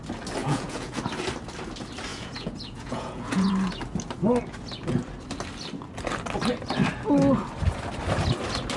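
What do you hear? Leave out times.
Rustling, scraping and knocking as a heavy potted cactus, wrapped in a woven plastic shopping bag, is manhandled through a doorway, with a few brief grunts and exclamations.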